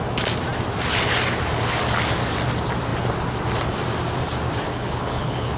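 Steady outdoor background noise with a low hum, and faint footsteps and soft rustles from a person walking on a concrete driveway.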